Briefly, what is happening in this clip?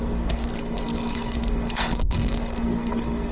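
A person chewing a mouthful of soft baked potato with cheese and sauce, with small wet mouth sounds.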